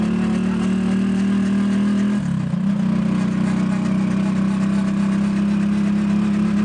Morona, Iquitos, Peru - old and tired moped taxi
old and tired moped taxi